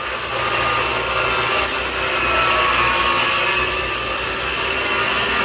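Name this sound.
circular saw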